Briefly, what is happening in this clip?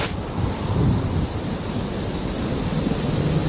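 Thunderstorm: low rolling thunder under steady rain.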